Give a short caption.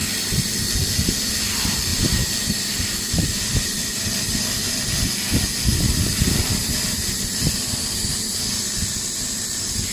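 Handheld 2 kW fiber laser cleaning head ablating rust off a 5 mm carbon steel plate: a steady high hiss with irregular low crackles.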